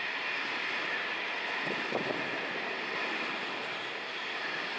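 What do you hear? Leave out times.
Container freight train's wagons passing at speed, wheels clattering on the rails with a steady rushing noise.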